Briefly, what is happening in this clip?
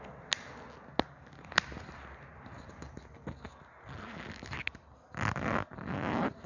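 Close-up handling of a smartphone and its wired earphones: scattered sharp clicks.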